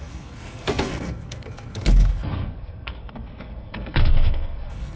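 BMX bike on a concrete skatepark ramp: several thuds of the wheels hitting and landing, the loudest about two seconds in and again about four seconds in.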